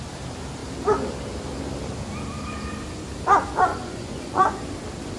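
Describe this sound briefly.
A dog barking.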